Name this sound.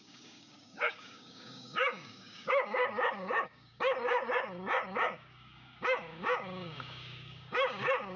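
dog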